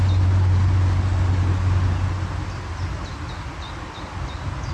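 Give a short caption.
A small songbird singing quick series of high, short chirps in four bursts, over a steady outdoor hiss.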